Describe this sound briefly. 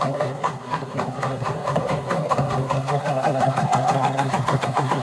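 Computerized sewing machine sewing a long basting stitch along a skirt side seam in four runs.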